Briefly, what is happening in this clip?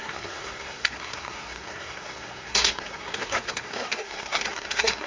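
Rain pattering on a tent's fabric, heard from inside the tent: a steady hiss dotted with many sharp ticks of single drops and clicks.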